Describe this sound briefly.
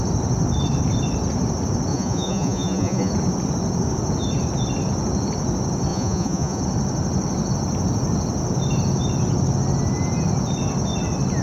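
Steady, high-pitched insect trill, unbroken throughout.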